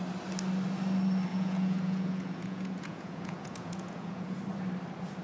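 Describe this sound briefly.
Light metal clicks and taps from a small screwdriver working the screws out of a laptop hard drive's metal caddy and the screws being handled.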